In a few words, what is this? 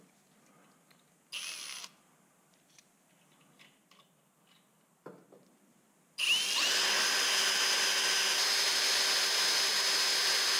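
cordless drill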